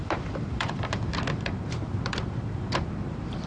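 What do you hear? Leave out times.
Desk telephone being hung up.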